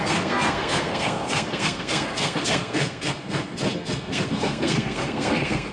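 Train running on the rails, its wheels clicking over the rail joints in a quick even rhythm of about five clicks a second over a low rumble.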